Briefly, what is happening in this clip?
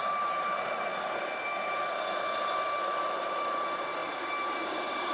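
MD 902 Explorer twin-turbine NOTAR helicopter at take-off power lifting off and climbing away: a steady high turbine whine over loud rotor noise.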